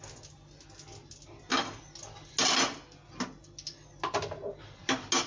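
Kitchen clatter from a plate and a frying pan with a metal spatula being handled on a steel stovetop: several separate sharp clinks and knocks, the loudest about two and a half seconds in.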